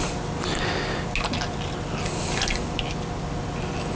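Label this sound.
pouring oil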